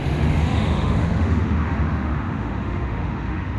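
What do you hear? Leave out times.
Road traffic over a steady low rumble.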